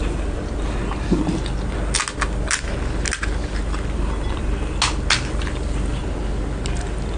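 Crisp fried puri (fuchka/panipuri) shells cracking as they are broken open with the fingers: several sharp snaps about one and a half to three seconds in, and two more about four and a half seconds in.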